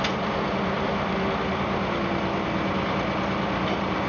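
International Harvester 1066 hot farm pulling tractor's engine idling steadily at the end of a pull.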